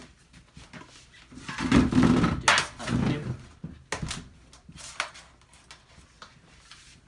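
Handling noise as a hot glue gun is fetched: rustling and clatter for about two seconds with a sharp click in the middle, then a few lighter clicks.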